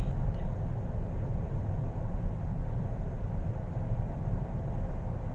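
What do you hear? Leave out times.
Steady low road rumble inside a car's cabin while driving at highway speed.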